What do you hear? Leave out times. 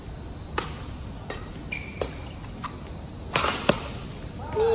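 Badminton rally: a shuttlecock struck back and forth with rackets, a series of sharp hits at uneven spacing.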